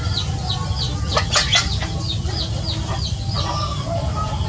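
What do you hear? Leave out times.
A flock of young chickens foraging.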